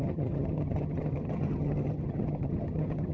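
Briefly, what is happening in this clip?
Steady wind buffeting on a rider-mounted camera's microphone while cruising at highway speed on a Yamaha FJ-09 sport-touring motorcycle, with the bike's running drowned in the wind rush.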